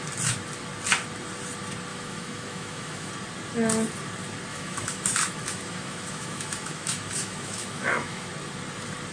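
Kitchen knife chopping an onion on a plastic chopping board: irregular sharp knocks of the blade on the board, a few strokes at a time. A steady fan hum runs underneath.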